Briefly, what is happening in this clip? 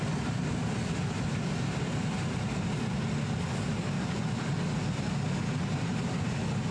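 KAI CC 206 diesel-electric locomotive running as it hauls a train of flat wagons, a steady low drone that holds level throughout.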